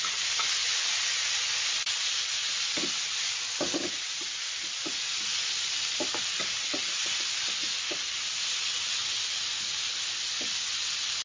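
Sliced bitter gourd sizzling steadily in hot oil in a wok over turned-up heat, with a wooden spatula making short knocks and scrapes as the slices are stir-fried.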